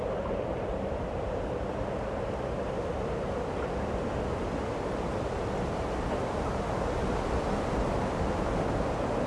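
Steady rushing noise with a gusty low rumble, wind buffeting the microphone outdoors.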